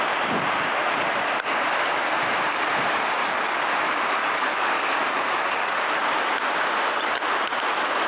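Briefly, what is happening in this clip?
Water of the Bagnolo torrent cascading down a small rocky waterfall: a steady, unbroken rush.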